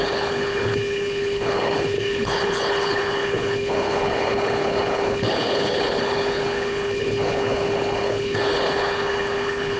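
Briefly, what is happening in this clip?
Cockpit audio of a US Air Force jet.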